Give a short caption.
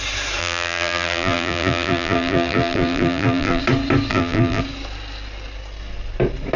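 Marinated chicken pieces tipped from a bowl into hot olive oil in a wok, setting off a sizzle.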